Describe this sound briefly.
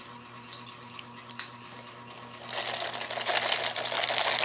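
Milk tea being sipped through a straw from a plastic cup, with small clicks and taps of the cup and straw.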